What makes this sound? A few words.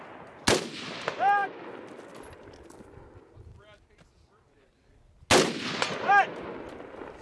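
rifle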